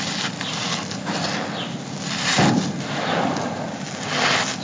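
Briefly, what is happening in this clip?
Dry, gritty cement crumbs and dust squeezed and crumbled by hand in a cement tub: a dense run of crackling crunches with grit sifting through the fingers.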